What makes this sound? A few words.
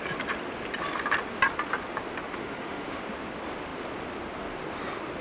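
bamboo sticks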